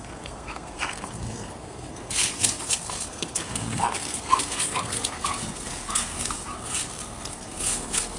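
Two dogs tussling over a stick: quick scuffles and crunches of paws on dry leaves and dirt, busiest from about two seconds in, with a run of short dog whines in the middle.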